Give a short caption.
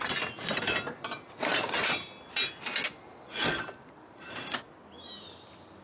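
Scrap metal clanking and rattling as pieces are shifted in a junk pile.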